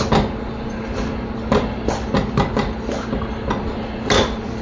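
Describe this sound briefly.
Stainless steel mixing bowl clanking and knocking on the stove as biscuit dough is worked by hand in it: scattered sharp metallic knocks.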